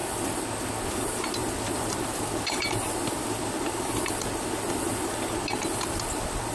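Four-way lug wrench spun onto a truck wheel's lug nuts, giving irregular sharp metal clinks and rattles as the socket works on the nut. The loudest clinks come about two and a half seconds in and again about five and a half seconds in.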